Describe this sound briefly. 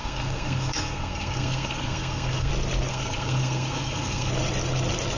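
Steel ladle stirring mutton masala in a pressure cooker: a soft steady hiss and scraping.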